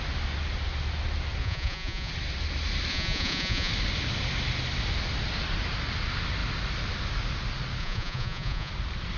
Laomei, Shimen Dist., New Taipei City - The sound of the waves